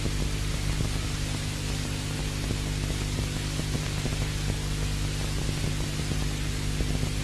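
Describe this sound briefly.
Steady electrical mains hum, several low tones stacked together, under an even hiss, with no other sound: the noise floor of an old VHS recording of a TV broadcast.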